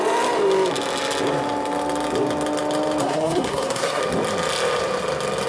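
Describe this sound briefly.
Two-stroke drag motorcycle accelerating away down the strip, its pitch climbing and dropping again and again as it shifts through the gears.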